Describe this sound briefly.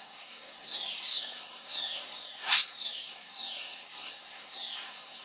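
Drongo calling.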